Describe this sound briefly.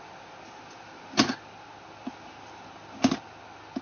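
A handful of short, sharp clicks.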